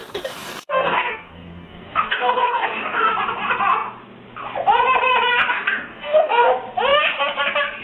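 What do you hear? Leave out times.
A baby laughing hard in repeated fits.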